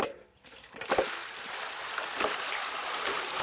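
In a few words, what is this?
pouring water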